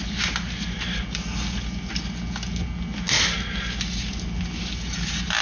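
Pliers-type piston ring compressor being worked around a piston in a cylinder barrel: faint metal clicks, with one sharp click about three seconds in and a short clatter near the end.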